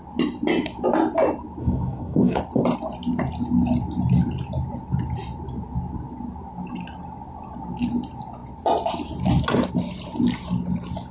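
A hand squishing and kneading a thick, wet masala paste of chilli powder, spices and tamarind water in a bowl. The squelches come in irregular short bursts, loudest around one, two and nine seconds in.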